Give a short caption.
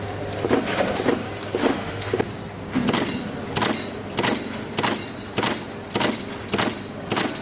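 Motor-driven wire-terminal crimping machine clacking as its applicator crimps terminals onto wire ends, one sharp stroke per crimp, over a steady motor hum.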